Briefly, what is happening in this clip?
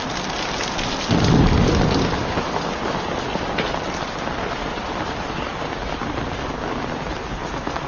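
Heavy rain falling steadily.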